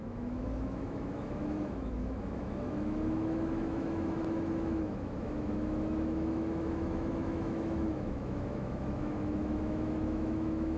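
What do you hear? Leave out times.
Volvo B7TL bus's cooling fan roaring loudly with the engine as the bus pulls away hard through its ZF Ecomat five-speed automatic gearbox; the fan's whine climbs and dips briefly at each gear change, in sync with the gears.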